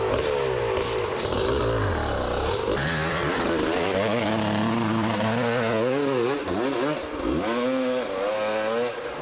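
Enduro dirt bike engine revving hard up a steep, loose hillclimb, its pitch rising and falling repeatedly as the rear wheel spins and grips, fading near the end as the bike climbs away.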